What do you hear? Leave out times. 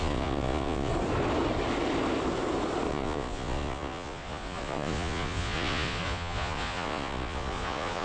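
Snowboard sliding and scraping over packed snow in a steady rush, with wind blowing across the action camera's microphone.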